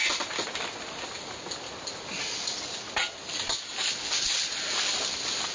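Handling noise of a PVC pipe-cement can being worked at while its lid sticks: small clicks and clinks, a short rustle near the start, and two sharper knocks about three and three and a half seconds in.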